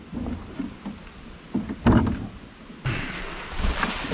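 Hollow knocks and clunks of an Agri-Fab broadcast spreader's plastic hopper being handled, one louder knock about two seconds in. From about three seconds, a steady hiss and rustle as a mesh bag of grass seed is emptied into the hopper.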